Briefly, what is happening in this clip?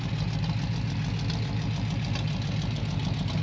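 Chevrolet 350 V8 with headers and dual exhaust idling steadily.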